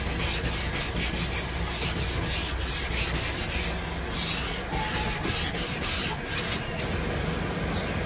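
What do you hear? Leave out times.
Cloth-wrapped styrofoam pad rubbed back and forth over a car's plastic cowl trim, working in a homemade plastic-blackening liquid.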